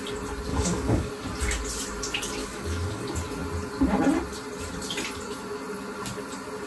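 Water running from a bathroom sink tap, with splashing as it is used for rinsing after a shave, louder about half a second in and again about three and a half seconds in.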